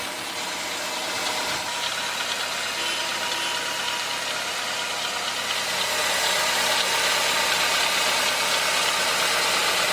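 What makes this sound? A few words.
car engine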